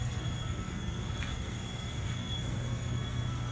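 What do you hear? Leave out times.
Steady drone of large greenhouse ventilation fans: a low hum with a thin, high, steady whine above it.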